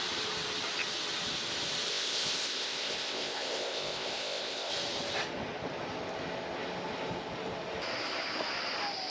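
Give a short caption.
Cabin noise of a moving bus on a hill road: steady engine and road rumble with rattling.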